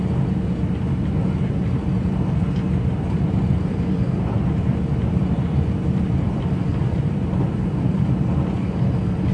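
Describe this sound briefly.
Minuetto diesel multiple unit running at speed, heard from inside the passenger cabin.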